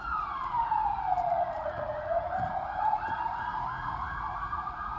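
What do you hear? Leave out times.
A siren wailing.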